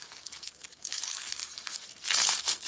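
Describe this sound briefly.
Foam-bead slime (floam) being squeezed, stretched and pressed by hand, crackling in repeated bursts as the beads squish against each other.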